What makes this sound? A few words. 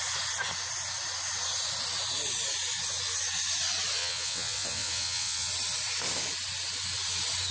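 brazing torch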